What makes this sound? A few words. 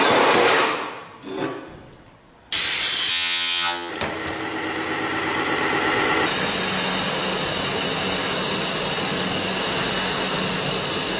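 chop saw, welder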